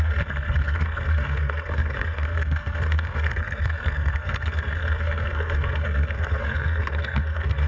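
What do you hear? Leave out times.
Ice boat sailing on lake ice, heard from its bow: wind buffeting the microphone and the runners rumbling and hissing over the ice.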